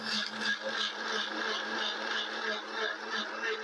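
Electric countertop blender running steadily, grinding turmeric and raw peanuts with water into a paste, with a light rattle repeating about three times a second.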